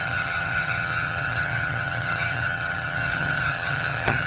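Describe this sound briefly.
Electric vacuum pump of a Sonnax vacuum test machine running steadily with a low hum and a higher whine, drawing vacuum on a transmission valve body's circuits in a leak test.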